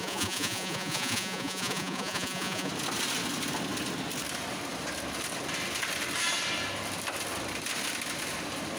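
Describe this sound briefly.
Reversible concrete drum mixer running, with aggregate and concrete churning and rattling inside the rotating drum as a steady, dense noise.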